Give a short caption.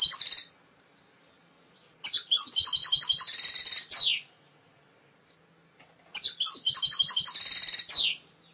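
Domestic canary singing.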